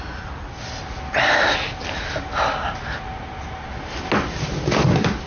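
A woman's pained gasps and sharp breaths, the strongest about a second in, followed near the end by two short knocks.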